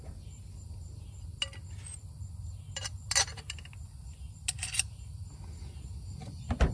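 A few scattered light clicks and clinks of metal parts being handled: a bolt, a spacer and a billet-aluminum oil catch can. A steady low hum runs underneath.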